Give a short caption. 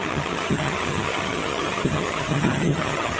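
Steady mechanical hum like a running fan.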